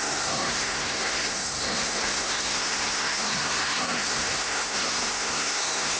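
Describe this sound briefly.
Pressure-washer jet spraying water against a tractor's metal rear hitch.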